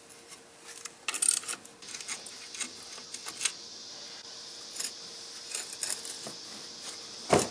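Irregular metallic clicks and clinks of a hand wrench working a bolt and tapping against a truck's steel suspension and brake line bracket, with a louder knock near the end.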